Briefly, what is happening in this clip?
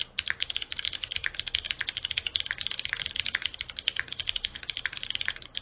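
Typing on a Moment 60% custom mechanical keyboard with lubed, filmed Butter Brown switches, a half-aluminum plate and GMK Striker keycaps: a fast, dense run of keystroke clacks.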